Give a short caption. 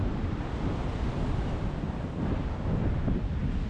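Sea surf washing onto a rocky shore, with wind rumbling on the microphone throughout.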